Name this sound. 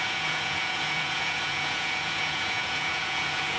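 metal lathe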